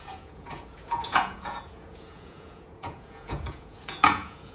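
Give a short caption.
Metal clinks and ratchet clicks from a threaded bearing press tool being turned to draw a new rear wheel bearing into a VW Transporter's hub.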